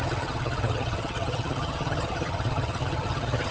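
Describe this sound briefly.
Wind rumbling on the microphone of a moving motorcycle, with the engine running underneath.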